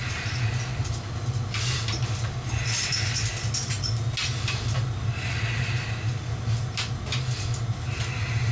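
Light metallic clinks and rattles at irregular moments from a barbell being raised and lowered by hand, over a steady low hum.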